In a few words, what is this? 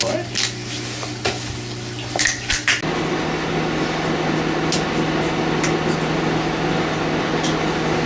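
microwave oven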